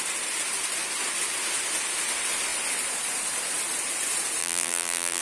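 Rain falling steadily, an even hiss of water with no breaks.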